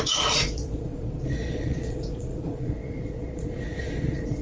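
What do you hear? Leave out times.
A spoon scraping and clinking against a pan while cooked shrimp filling is spooned out, in short sudden strokes.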